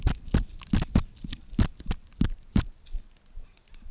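Airsoft gun shots: about nine sharp cracks at roughly three a second, irregularly spaced, stopping about three seconds in.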